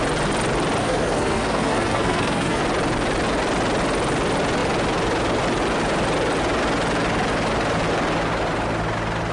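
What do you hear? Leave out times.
Helicopter hovering close overhead.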